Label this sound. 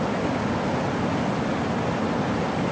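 river rapids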